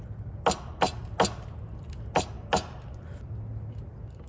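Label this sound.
wood chopping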